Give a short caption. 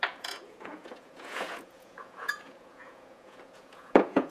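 Light clicks and taps of a plastic measuring spoon and bowl as baking powder is added to flour.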